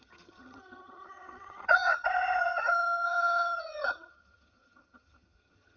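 A rooster crowing once, starting about two seconds in: a couple of short notes, then a long held note that drops off sharply at the end. A fainter, lower call sounds just before it.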